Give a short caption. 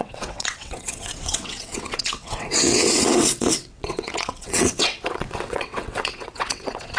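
Close-miked chewing and crunching of a crumb-coated, deep-fried Korean hot dog: a steady run of short crisp crunches and wet chews.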